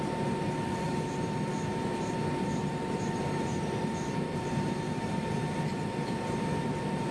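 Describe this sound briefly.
Airbus A320's IAE V2527 turbofan engines at taxi power, heard from inside the cabin over the wing as the airliner rolls along the taxiway: a steady loud drone with a steady high whine over it.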